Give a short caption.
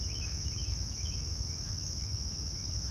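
Steady, high-pitched insect chorus, with faint short chirps in quick runs now and then.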